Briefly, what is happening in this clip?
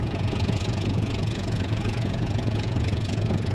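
Locomotive engine running steadily with rolling wheel and rail noise, heard from an open window of a slowly moving train.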